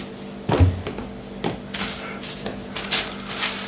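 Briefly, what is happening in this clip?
Burmese kittens playing on a tiled floor: scattered clicks and scuffs of claws and paws on the tile.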